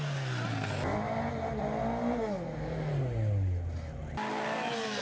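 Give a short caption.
Four-cylinder drag-race cars revving hard and accelerating away, their engine pitch climbing and dropping through gear changes, in several cut-together runs.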